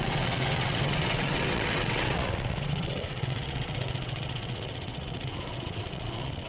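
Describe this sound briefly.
Honda ATC three-wheeler's single-cylinder engine running under way.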